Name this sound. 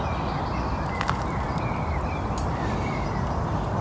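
bird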